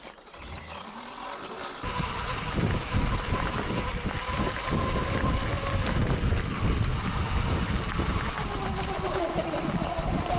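Sur-Ron electric dirt bike pulling away and riding a rough dirt trail: a thin electric motor whine that climbs in pitch near the end, over steady rushing noise from the tyres on the ground and the moving air.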